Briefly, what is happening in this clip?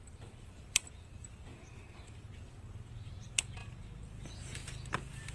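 Scissors snipping through flower stems.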